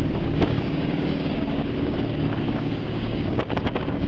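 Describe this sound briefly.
Jet boat's engine running steadily as the boat moves along the river, with wind buffeting the microphone.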